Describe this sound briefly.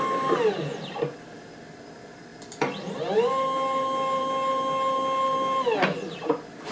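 Stepper motors driving the leadscrews of a CNC-converted Proxxon KT150 cross table through repeated axis moves.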